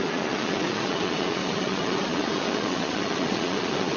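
Steady, unchanging noise of running machinery and ventilation in a submarine's auxiliary machinery room, with a faint high whine.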